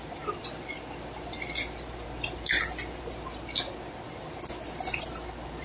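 Close-miked eating sounds: a fried chicken wing bitten and chewed, a scatter of small crisp crunches and mouth clicks, the loudest about two and a half seconds in.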